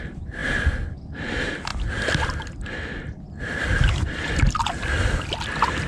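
Water sloshing and dripping around a largemouth bass held by the lip and worked in the shallows to revive it before release, with a few sharp splash ticks. Under it, heavy breathing rises and falls about once a second.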